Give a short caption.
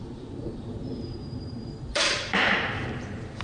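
EK Archery Cobra RX Adder pistol crossbow firing a 7.5-inch bolt: one sharp, loud crack of the string.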